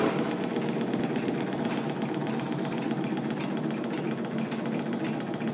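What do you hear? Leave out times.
Small model Stirling engine of the Manfred design, fired by a methylated-spirit burner, running at a steady fast pace with a rapid even clatter from its piston, displacer and crank.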